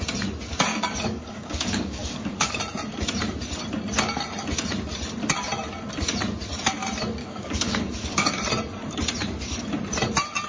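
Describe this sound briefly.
Automatic can seaming machine (FH-FLV30) running: a steady mechanical hum with frequent metallic clicks and clinks as tin cans ride the conveyor into the seaming head.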